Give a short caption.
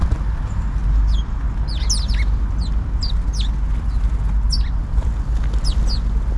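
A flock of house sparrows chirping.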